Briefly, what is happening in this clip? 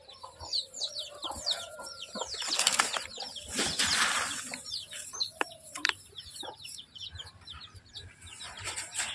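Banana leaves rustling and crackling as they are lifted and moved off a bed of sprouted paddy seed, in several separate bursts, with the seed being stirred by hand.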